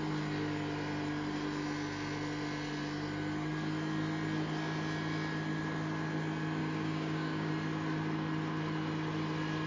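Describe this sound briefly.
Electric table saw starting up and running.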